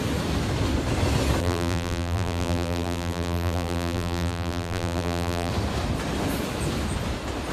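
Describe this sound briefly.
Intermodal freight train of containers and trailers rolling past close by, a loud, steady noise of steel wheels on rail.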